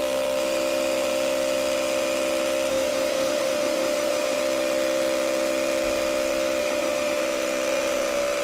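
HUKAN cordless three-function rotary hammer with a brushless motor, hammer-drilling into a concrete block with a 10 mm bit. It runs at a steady full speed with a high, even whine.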